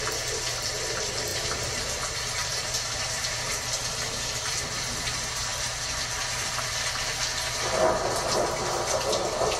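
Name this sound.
rain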